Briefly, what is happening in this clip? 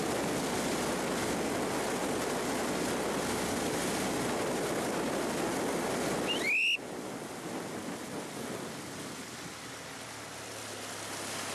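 Steady rush of water and wind noise from kayaks paddled at sprint pace, with paddle blades splashing, heard from a boat moving alongside.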